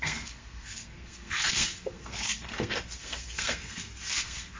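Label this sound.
broom-stitching machine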